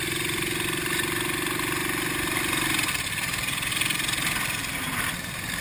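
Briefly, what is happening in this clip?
ATV engine running steadily while riding a dirt trail, with wind and tyre noise.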